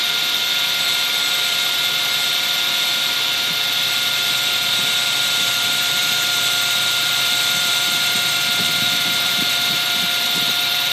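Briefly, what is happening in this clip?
Table saw running with a steady whine as a drill-spun wooden disc is shaped against its blade into a spherical curve.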